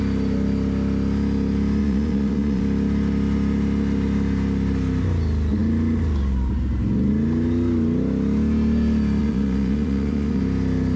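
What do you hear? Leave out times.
Can-Am Renegade 1000 ATV's V-twin engine running steadily under throttle.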